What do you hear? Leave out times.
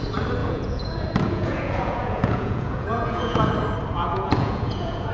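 A basketball being dribbled and bounced on a hardwood gym floor, with players' voices and calls across the court throughout.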